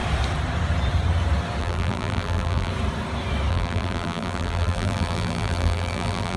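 Uneven low rumble of wind buffeting the microphone, rising and falling, with a faint steady hum behind it.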